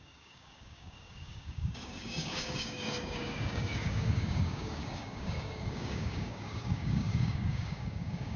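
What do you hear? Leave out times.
Sukhoi T-50 (PAK FA) fighter's twin jet engines running as it lands and rolls out with its braking parachute out.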